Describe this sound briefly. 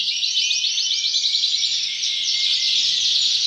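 A dense, unbroken chorus of many caged Yorkshire canaries singing and chirping at once.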